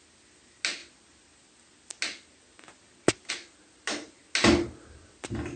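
Buttons on a Hoover washing machine's control panel being pressed repeatedly: about eight short, irregular clicks as a setting on the display is stepped through.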